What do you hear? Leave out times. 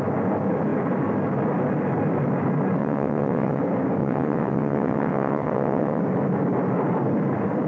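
Steady, dense drone of multi-engine bomber aircraft, dull and lacking highs as on an old film soundtrack, holding an even level throughout.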